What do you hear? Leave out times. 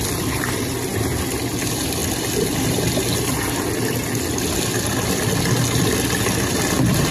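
Brastemp Baby Mondial BLK20 top-loading washing machine filling its tub with water for the rinse cycle: a steady rush of incoming water, with a few brief knocks.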